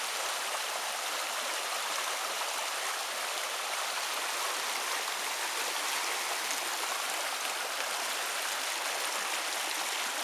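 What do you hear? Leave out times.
Muddy floodwater from a cloudburst rushing along a flooded street and over its grass verges.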